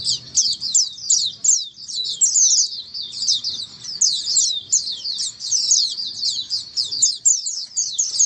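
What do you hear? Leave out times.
A caged flock of white-eyes (pleci) chirping and twittering together in a dense, continuous chorus of rapid high notes.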